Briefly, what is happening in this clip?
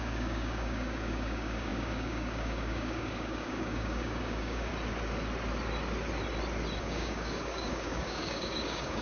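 Rice combine harvester with an Isuzu 6BG1 six-cylinder diesel running under load, its unloading auger pouring threshed rice into a truck bed.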